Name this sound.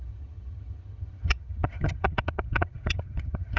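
dog splashing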